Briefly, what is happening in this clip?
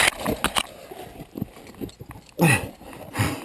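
Scuffs, knocks and scrapes of a climber moving along a rope in a narrow rock crevice: gloved hands on the rope and boots and body against the wet rock.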